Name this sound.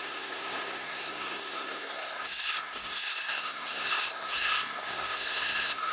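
wood lathe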